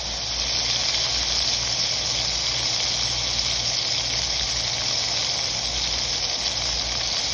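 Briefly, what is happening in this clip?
Hamburger steak patties sizzling in hot oil in a frying pan, a steady crackling hiss.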